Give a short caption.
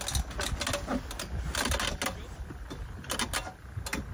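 Scattered clicks and rustles from a soft-shell roof-top tent being folded closed by hand.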